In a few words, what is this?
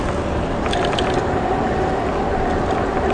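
traffic noise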